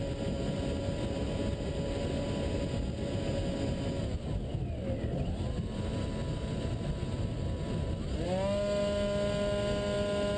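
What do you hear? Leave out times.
Electric motor and pusher propeller of an HK Bixler model plane heard from its onboard camera, whining at a steady pitch over rushing wind.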